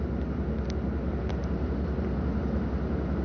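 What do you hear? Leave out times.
Ship's engine running steadily under way: a deep drone with a fast, even low throb.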